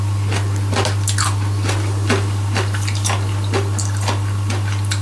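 A person chewing a mouthful of pork knuckle with irregular soft wet clicks and smacks, over a steady low hum.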